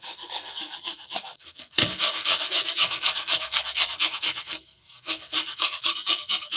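An onion being rubbed quickly back and forth on a flat stainless-steel hand grater, a rapid run of rasping scrapes, several a second. The strokes start lighter, grow louder about two seconds in, and pause briefly about five seconds in before going on.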